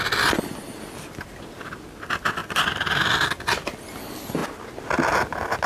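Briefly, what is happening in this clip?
Shoemaker's knife trimming the overhanging edge of stacked leather heel lifts.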